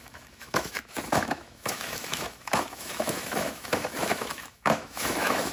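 Thin plastic trash bag rustling and crinkling as hands dig through it and shift boxes, with irregular sharp crackles, the loudest about four and a half seconds in.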